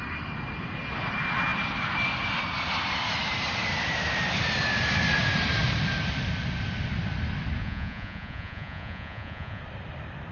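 Jet aircraft passing by: engine noise swells to its loudest about five and a half seconds in and then fades, with a high whine that slides steadily down in pitch.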